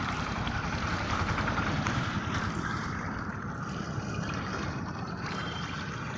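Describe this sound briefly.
A dense shoal of sarpunti (olive barb) thrashing and splashing at the water surface in a feeding frenzy.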